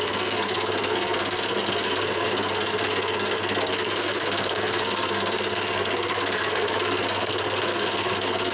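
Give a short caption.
Super 8 film projector running with a steady mechanical clatter from its film-advance mechanism, over a low hum.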